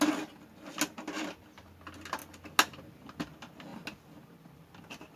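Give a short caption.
Electrical wires being handled and pulled inside plastic utility boxes: scattered rustling and small clicks of wire against plastic.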